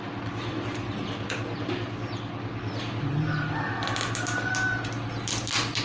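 Scissors snipping through the paper and tape of a postal package, several sharp cuts close together near the end, over a steady low hum. A faint drawn-out call sounds in the background about halfway through.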